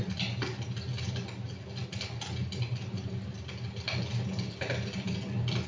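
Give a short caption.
Wood logs burning in a fireplace, crackling and popping irregularly over a steady low rumble.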